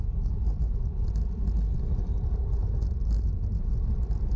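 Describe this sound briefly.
Wind rushing over the microphone of a GoPro mounted on a racing bicycle at speed: a loud, steady low rumble, with scattered sharp ticks and clicks through it.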